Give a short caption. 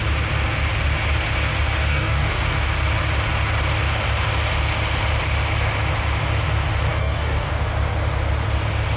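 Distant engine noise over a steady low rumble.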